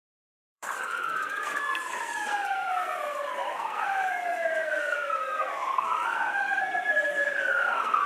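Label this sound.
siren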